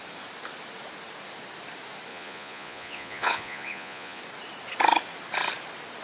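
Otter calling: three short calls about three, four and a half and five and a half seconds in, the middle one the loudest, with fainter squeaks around the first.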